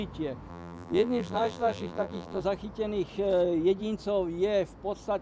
Unedited recording of a talk about local neighbourhood.